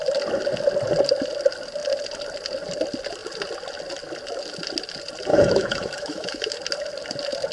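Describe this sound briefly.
Underwater sound through an action camera's waterproof housing.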